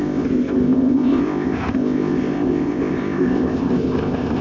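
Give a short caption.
2016 Yamaha YZ250X single-cylinder two-stroke dirt bike engine working through a rough off-road course, its revs rising and falling with the throttle.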